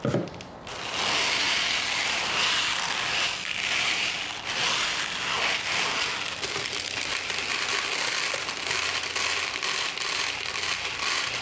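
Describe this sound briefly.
Thousands of plastic airsoft pellets pouring out of a jar onto a wooden tabletop.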